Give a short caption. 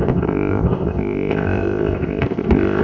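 Motorbike engine running on the move, its pitch rising and easing in three long swells with the throttle, over a steady low rumble.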